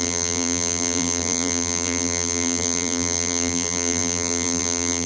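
KitchenAid tilt-head stand mixer running steadily at medium speed with a constant whir, whisking coffee cream cheese icing until it thickens.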